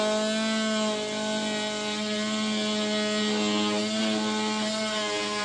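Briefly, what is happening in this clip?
Small corded handheld power saw running steadily as it cuts through drywall sheets.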